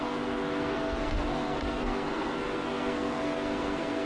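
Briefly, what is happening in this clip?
Electric motor of a powered slip-roll sheet-metal rolling machine running with a steady hum.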